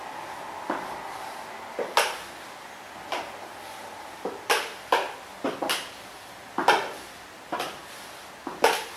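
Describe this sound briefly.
Stiletto high heels clicking on a hard floor as the wearer walks slowly back and forth, single sharp heel strikes at an uneven pace with a short echo in a small room.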